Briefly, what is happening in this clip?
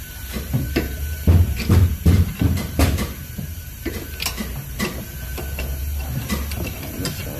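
Irregular metallic clinks and knocks of a wrench being fitted to and worked on the 18 mm rear brake caliper bracket bolts.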